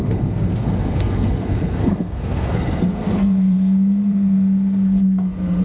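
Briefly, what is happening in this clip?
Garbage truck engine running steadily.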